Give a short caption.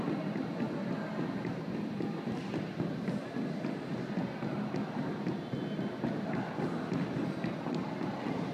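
Heavy 2-inch battle ropes slapping a hardwood gym floor in a fast, steady, unbroken rhythm as they are whipped into waves.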